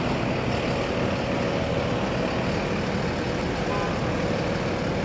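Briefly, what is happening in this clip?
Steady city street traffic, the even noise of cars and engines passing on a multi-lane avenue.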